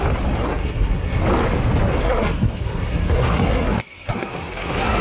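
Rumbling wind and handling noise on an action camera's microphone while a mountain bike is walked along a dirt trail, with faint voices in the background. About three and a half seconds in, the sound cuts off abruptly to a quieter, steady low hum.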